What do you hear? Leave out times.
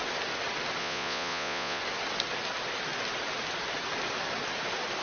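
Steady rain falling on a garden koi pond, an even hiss of drops on the water with the odd sharper single drop tick.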